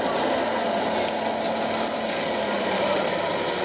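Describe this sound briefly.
Hydraulic pump of an RC Mercedes-Benz tipper truck whining steadily as it raises the dump body, over a constant background din.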